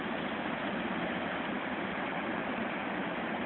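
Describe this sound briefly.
River water rushing in a steady, even stream.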